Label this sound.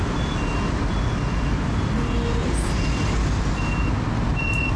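reversing alarm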